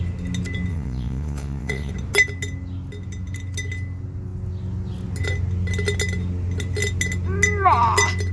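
Scissors snipping green willow twigs, the cut pieces dropping and clinking against a glass mason jar in a run of sharp clicks and short rings, the loudest clink about two seconds in. A steady low hum underlies it and stops just before the end.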